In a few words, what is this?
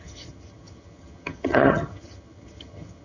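dough mixing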